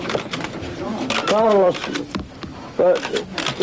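Voices talking: speech the recogniser did not write down, with no other distinct sound.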